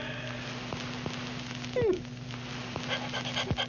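Old English Sheepdog giving one short yelp that falls sharply in pitch about two seconds in, then faint panting near the end, over a steady low hum and a few scattered clicks.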